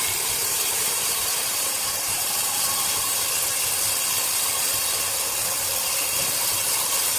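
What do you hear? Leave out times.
Horizontal band sawmill ripping lengthwise through a large squared log: a steady, hissing cut of the blade in the wood over the running machine.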